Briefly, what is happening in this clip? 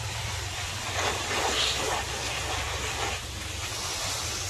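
Water from a hose spray wand hissing steadily as it is sprayed through a dirty air-conditioner condenser coil from the inside, washing the built-up dirt out through the fins.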